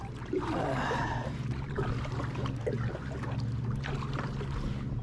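Water splashing and trickling around a kayak moving through shallow water, with scattered small splashes and knocks, over a steady low motor hum.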